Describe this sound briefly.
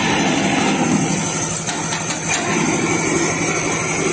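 Steady hum of running machinery made of several even tones.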